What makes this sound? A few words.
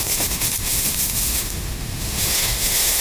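rustling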